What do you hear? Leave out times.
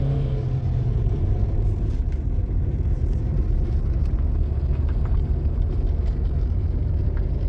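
Motor vehicle running with a steady low rumble.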